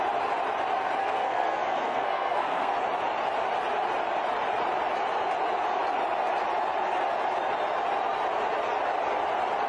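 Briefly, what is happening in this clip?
A steady, loud wash of crowd-like noise that holds without a break.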